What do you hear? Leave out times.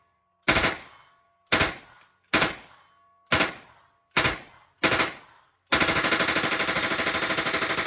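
Gunshots.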